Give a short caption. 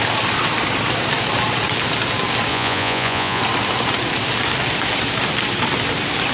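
Steady patter of water drops falling in wet forest, with a few sharper single drops scattered through it.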